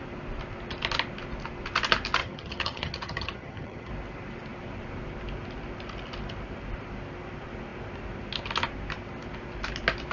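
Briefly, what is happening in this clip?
Typing on a computer keyboard: two runs of keystrokes.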